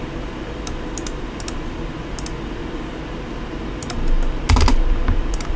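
Computer keyboard and clicks at a desk: a few isolated clicks spaced out at first, then a quick run of key presses about three and a half seconds in, including one heavier knock.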